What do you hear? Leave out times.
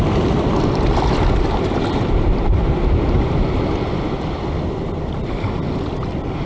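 Sea waves washing in and draining back over a rocky shore, rising and falling in swells.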